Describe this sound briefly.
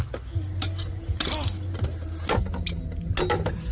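Machete blade striking sugarcane stalks.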